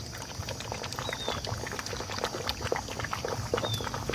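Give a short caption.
Several puppies lapping and slurping milk from a plastic feeding tray: a rapid, irregular run of wet clicks and laps.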